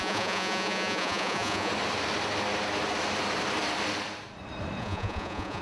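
Loud, steady rushing industrial noise from dismantling work at a ship's propeller hub in dry dock. About four seconds in it cuts off, giving way to a quieter machinery hum with faint steady high whines.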